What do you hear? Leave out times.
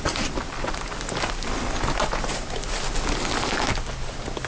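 Hiking shoes stepping and scuffing on rough rock, with a hand brushing the rock face and clothing rustling: a run of short, irregular scrapes and clicks.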